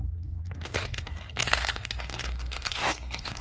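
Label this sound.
card pack wrapper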